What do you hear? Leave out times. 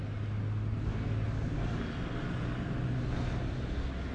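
A vehicle running steadily: a constant low mechanical hum over a broad rushing noise.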